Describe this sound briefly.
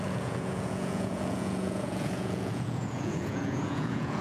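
Muscle-car engines running and cars driving past on the street, with people's voices mixed in.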